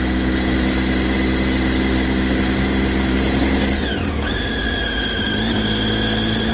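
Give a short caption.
Triumph Street Triple 675's three-cylinder engine running as the motorcycle is ridden, with a steady high whine over the engine note.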